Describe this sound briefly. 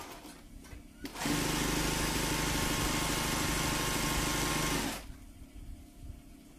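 Singer 20U industrial zigzag sewing machine stitching free-motion embroidery.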